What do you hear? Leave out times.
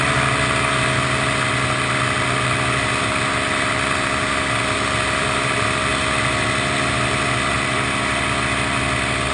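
Paramotor engine and propeller running steadily in level flight, a constant drone.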